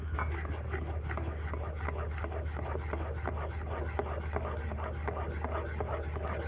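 Metal spatula scraping and stirring mango pulp with milk in a metal wok (kadai), in quick repeated strokes that start about half a second in. The stirring is done at once so the milk does not curdle.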